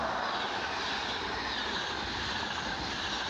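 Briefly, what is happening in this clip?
A passenger train passes at speed behind two SNCF BB 22200 electric locomotives.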